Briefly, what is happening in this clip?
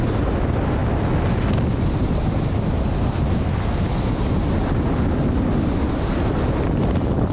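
Steady rush of wind on the microphone mixed with road noise from a car driving at speed.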